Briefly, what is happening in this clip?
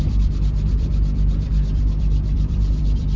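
Vehicle engine running steadily at a constant speed, heard up close, with a fast even ticking over its hum and a few sharp clicks.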